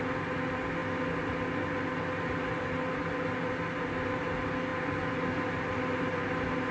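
Graphics-card cooling fans spinning in a running PC: a steady whir with a few steady humming tones. The newly fitted replacement ball-bearing fan spins very quietly.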